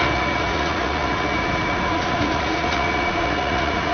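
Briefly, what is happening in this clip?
Steady machine hum with a few thin, unchanging whining tones, like a fan or electrical equipment running, and a couple of faint ticks.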